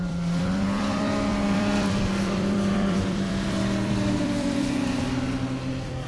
A group of snowmobiles pass on a trail approximately 100 feet away.